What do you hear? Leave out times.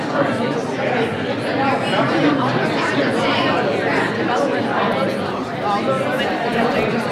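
Indistinct chatter of many people talking at once, a room full of attendees conversing, steady throughout with no single voice standing out.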